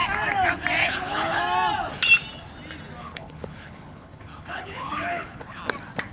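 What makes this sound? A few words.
baseball bat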